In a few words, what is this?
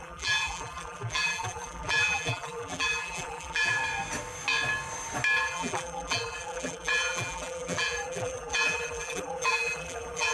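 locomotive bell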